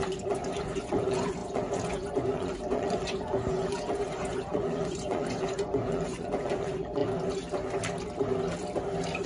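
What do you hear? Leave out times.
Electrolux Turbo Limpeza 10.2 kg top-loading washing machine agitating its load in the rinse water: water sloshing and splashing around the agitator over a steady motor hum.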